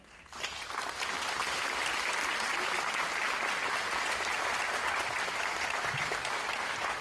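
Audience applauding: dense, steady clapping that starts about half a second in and holds at full strength.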